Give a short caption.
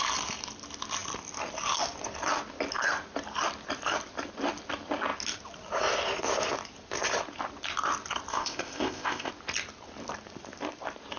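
Crispy fried chicken drumstick being bitten and chewed: repeated crackling crunches of the fried coating between chewing sounds.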